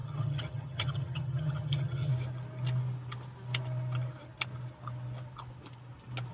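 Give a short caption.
Close-up eating sounds: chewing and crunching raw vegetables, a cucumber among them, as many small crisp clicks and crunches, over a steady low hum.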